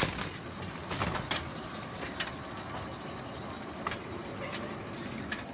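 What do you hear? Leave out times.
Shopping cart riding a cart escalator.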